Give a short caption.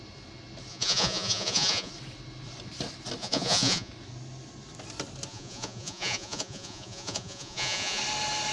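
Epson T60 inkjet printer printing a page: several short bursts of motor whirring and clicking.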